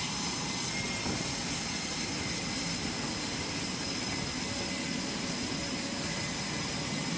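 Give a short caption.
Jet engines of Navy strike fighters (EA-18G Growler and F/A-18 Super Hornet, each with twin General Electric F414 turbofans) running at low power on a carrier flight deck. It is a steady loud rush with several high whining tones.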